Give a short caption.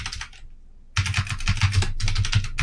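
Rapid typing on a computer keyboard: dense runs of key clicks.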